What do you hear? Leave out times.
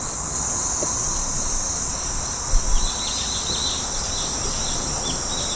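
A steady, high-pitched chorus of insects.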